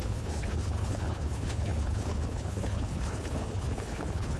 Sound effects > Human sounds and actions
Walking march texture
Walking outside with a steady pace with fabric sounds. Recorded with an Iphone mic.
Walking, Nature